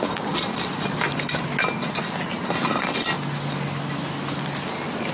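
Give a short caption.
Labrador puppies scampering and playing: scattered rustles, taps and scuffs of small paws and bodies moving over grass and patio, at irregular times.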